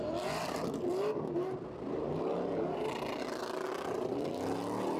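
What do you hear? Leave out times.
Several pickup trucks doing burnouts at once: engines revving hard and held high while the rear tyres spin on the pavement. This is a continuous, loud mix of overlapping engine notes that rise and fall, with tyre noise underneath.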